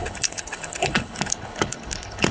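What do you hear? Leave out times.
Irregular light clicking and tapping of a bird's claws and beak on glass jars and stone close to the microphone, with a few dull thumps and some short, very high peeps.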